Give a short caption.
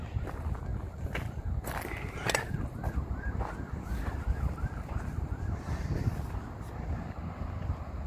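Wind buffeting the microphone outdoors, a steady low rumble.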